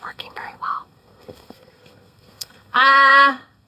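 A woman's voice making breathy, whispered noises for about a second, then a pause, then one short held vocal sound on a single flat pitch about three seconds in.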